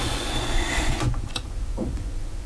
Sound effects > Objects / House appliances
Wooden Drawer 02
drawer, dresser, open